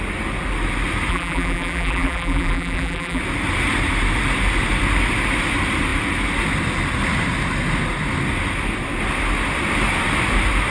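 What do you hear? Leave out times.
Airflow rushing over a GoPro HD 960's microphone on a paraglider in flight.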